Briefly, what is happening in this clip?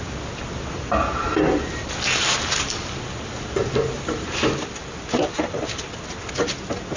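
Screwdriver and small steel parts of a pressed-steel toy tow truck's boom clinking and scraping as they are worked loose, with the hook chain rattling.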